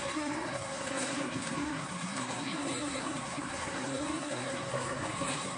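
Corrugated cardboard production line running: a steady mechanical whir of machinery and conveyors with a few faint steady hums underneath.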